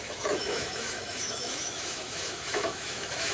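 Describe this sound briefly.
Oil sizzling in a hot steel frying pan on a gas burner.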